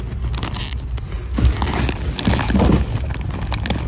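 Plastic shopping bags crinkling and rustling as groceries are handled and packed, with small knocks of items among them; loudest about two and a half to three seconds in.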